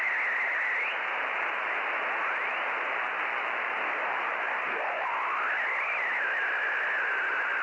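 Shortwave radio static: a steady hiss with a whistle that glides up and wavers back down, twice.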